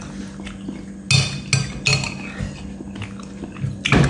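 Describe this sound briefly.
Metal spoon clinking and scraping against a ceramic plate while picking through fried fish.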